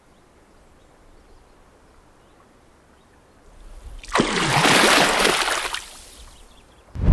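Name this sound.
water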